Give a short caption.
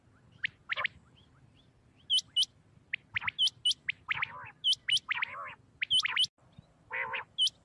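Common quail calling over and over: short, sharp, high notes in quick pairs and threes, mixed with lower, rasping calls.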